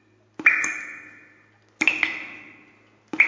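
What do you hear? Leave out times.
A dozen sharp struck pings, irregularly spaced and often in quick pairs, each ringing briefly before dying away, after a silent start.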